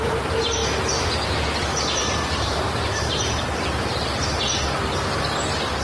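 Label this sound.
bird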